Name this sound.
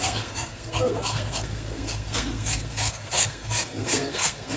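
pencil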